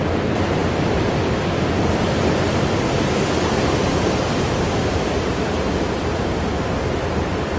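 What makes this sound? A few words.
ocean surf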